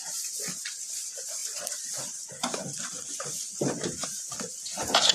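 Goats feeding at a hay feeder: dry hay rustling and being pulled and munched in short crackles, with two louder short goat noises about three and a half and four and a half seconds in.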